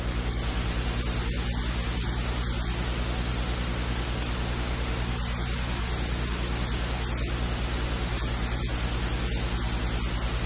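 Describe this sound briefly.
Steady electrical mains hum with its overtones under a constant static hiss, and no other sound standing out.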